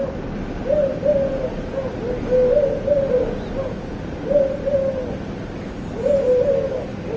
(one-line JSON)
{"title": "Corniglia, hostel - wake up call", "date": "2014-09-07 06:37:00", "description": "morning quietness in the village torn by the rooster call. pigeons hooting in the background. sooner or later the freezer units of a nearby shop had to kick in.", "latitude": "44.12", "longitude": "9.71", "altitude": "78", "timezone": "Europe/Rome"}